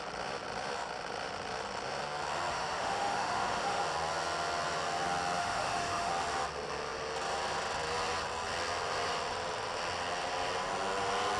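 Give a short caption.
Minimoto engine buzzing at high revs under load.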